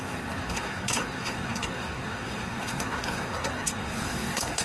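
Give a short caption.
Scattered light metallic clicks and taps from handling a CNC 3018 Pro's frame: linear bearing blocks being moved on their steel guide rods against the aluminium bed.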